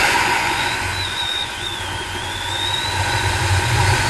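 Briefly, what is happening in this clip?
Wind rushing over the microphone of a camera carried on a tandem paraglider in flight.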